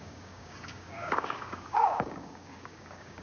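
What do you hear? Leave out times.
Tennis ball struck by rackets during a serve and rally.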